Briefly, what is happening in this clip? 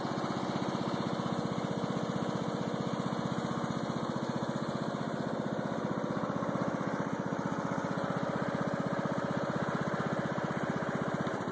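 Huskee riding lawnmower's OHV engine idling steadily and smoothly, its carburetor freshly cleaned.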